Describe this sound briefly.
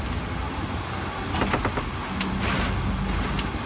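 Hong Kong double-decker electric tram running along street track, heard from on board the upper deck.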